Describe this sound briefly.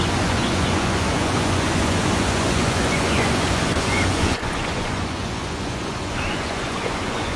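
Rushing whitewater of a mountain creek pouring over boulders.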